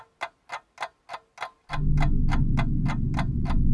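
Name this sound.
ticking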